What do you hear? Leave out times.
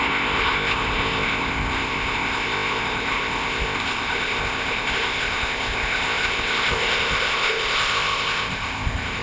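ATV engine running under way on a rough dirt trail, its pitch rising and falling slowly with the throttle, over a steady low rumble.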